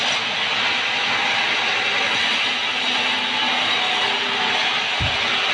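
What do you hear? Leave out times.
Sawmill band saw cutting lengthwise through a log: a loud, steady sawing noise of the blade in the wood.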